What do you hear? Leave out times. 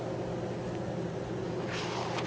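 Steady hum of a honeybee colony crowded on comb.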